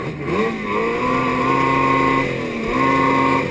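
Kawasaki SX-R 800 stand-up jet ski's two-stroke engine revving hard off the race start. Its pitch climbs, holds high, eases off briefly twice and climbs again.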